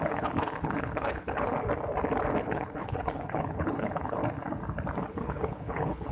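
Wind buffeting the microphone on a moving motorcycle, a constant rumbling rush over a faint steady engine drone and road noise.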